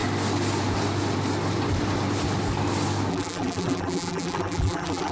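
Blackboard duster wiping chalk off a chalkboard in repeated rubbing strokes, over a steady low hum. There are two small knocks, about two seconds in and again near the five-second mark.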